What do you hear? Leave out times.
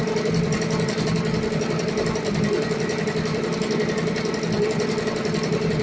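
Multi-needle embroidery machine stitching: a fast, steady rhythm of needle strokes over the even hum of the machine.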